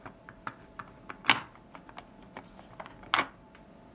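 Fingers handling a small hard-plastic toy sofa and pressing stickers onto it: a string of light clicks and taps, with two louder, slightly longer scrapes, about one and a half seconds in and again late on.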